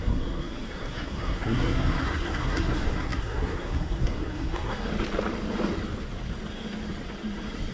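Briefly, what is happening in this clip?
Mountain bike ride on a wet trail: wind buffeting a chest-mounted camera's microphone over tyres rolling on the dirt, with scattered knocks and rattles from the bike over bumps.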